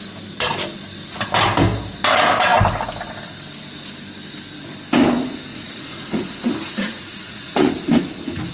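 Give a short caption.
Irregular sharp knocks and clinks of hard objects being handled, some with a short ringing tail.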